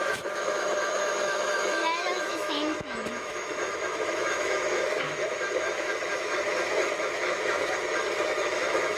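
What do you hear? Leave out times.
Battery-powered EggMazing egg decorator spinning an egg: its small motor gives a steady whine with several even tones that holds throughout, while a marker is held to the turning egg.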